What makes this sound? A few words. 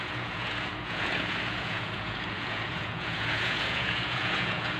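motor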